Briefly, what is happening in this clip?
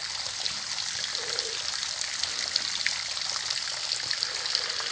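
Low flow of water at a nearly dry waterfall and its little brook: a steady, soft rushing hiss with faint droplet ticks.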